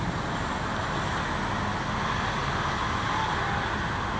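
Steady hum of distant city road traffic, an even low rumble with no single passing vehicle standing out.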